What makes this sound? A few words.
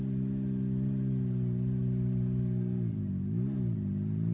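UTV engine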